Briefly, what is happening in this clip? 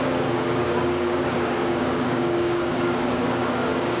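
A five-ply corrugated cardboard production line running: a steady machine drone with a few constant low hums, unchanging throughout.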